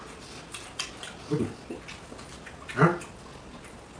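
Wet chewing and lip-smacking clicks from people eating by hand, with a short hum about one and a half seconds in and a louder brief vocal sound about three seconds in.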